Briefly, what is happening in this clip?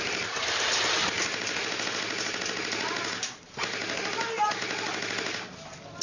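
Airsoft guns firing on full auto in long bursts, each a rapid stream of shots, with brief breaks between bursts.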